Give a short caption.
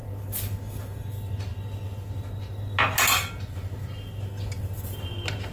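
A steel spoon stirring roasted semolina in a metal kadai, knocking and scraping against the pan in irregular clanks, over a steady low hum.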